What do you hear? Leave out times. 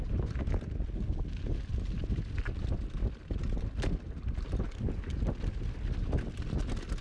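Mountain bike riding fast over a dirt singletrack: a steady low rush of wind buffeting the microphone, with frequent clicks and rattles from the bike as it jolts over bumps.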